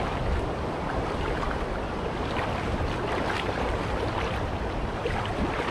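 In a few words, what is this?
river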